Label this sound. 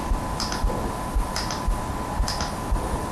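clicking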